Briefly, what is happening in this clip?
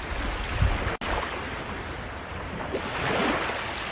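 Small waves breaking and washing up a sandy beach.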